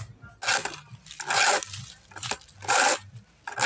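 Flat steel file rasping across a chainsaw's saw chain in four slow, even strokes, about one a second, with light clicks between. It is filing down the chain's depth gauges so the cutting teeth stand taller and can bite into the wood.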